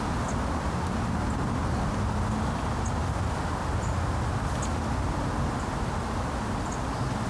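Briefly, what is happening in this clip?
Steady outdoor background noise, mostly low and even, with faint short high ticks scattered irregularly through it.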